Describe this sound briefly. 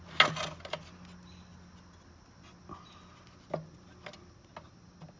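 Scattered plastic clicks, scrapes and snaps of a Depot aftermarket headlight being pried apart with a screwdriver and pliers, its lens clips working loose.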